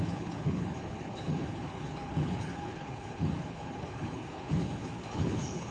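Container truck with an empty container on its chassis driving slowly away: a low engine rumble broken by heavy clanking thumps at uneven intervals, roughly once a second.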